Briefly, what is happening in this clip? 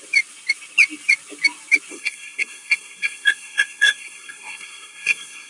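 Ospreys calling while mating.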